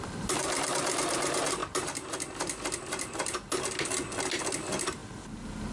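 Industrial lockstitch sewing machine stitching fabric: a fast, even clatter of needle strokes that starts about half a second in, falters briefly twice, and stops about a second before the end.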